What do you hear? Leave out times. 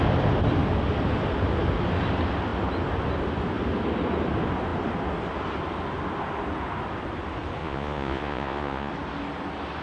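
Korean Air Airbus A330-300's twin Pratt & Whitney PW4168A turbofans at take-off thrust, loud with a steady whine. The pitch falls as the jet passes.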